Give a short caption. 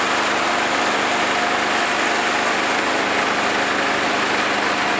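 Gas engine of a Woodland Mills portable bandsaw mill running steadily under load while the band blade saws through Douglas fir, a dense hiss over the engine note.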